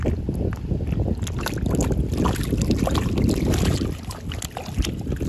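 Sneakers splashing in shallow water with each wading step, with wind rumbling on the microphone.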